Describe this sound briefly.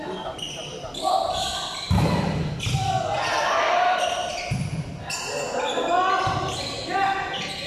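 Indoor volleyball match: repeated thuds of the ball being struck, mixed with shouting and cheering from players and spectators that echoes in a large sports hall.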